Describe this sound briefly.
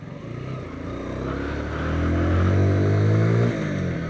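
Motorcycle engine running as the bike rides along at low speed.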